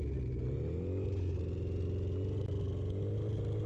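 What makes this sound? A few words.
car engine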